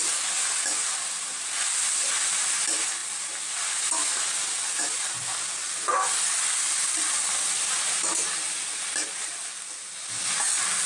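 Chopped snake gourd sizzling in hot mustard oil in a steel wok while a metal spatula stirs it. The spatula scrapes and clicks against the pan about once a second over a steady hiss.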